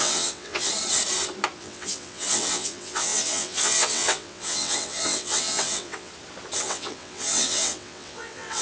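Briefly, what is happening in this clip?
Small hobby servos whirring in short stop-start bursts as they tilt a wooden labyrinth board back and forth under joystick control.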